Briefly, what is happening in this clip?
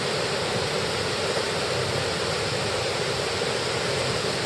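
Steady rushing of flowing river water, an even hiss with no distinct events.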